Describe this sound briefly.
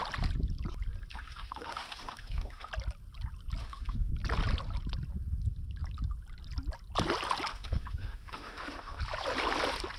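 Water splashing and sloshing beside a kayak as a large black drum is lowered back into the water and released, over a low rumble on the microphone.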